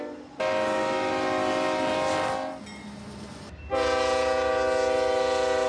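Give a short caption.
Diesel freight locomotive air horns, a chord of several steady tones, sounding in blasts.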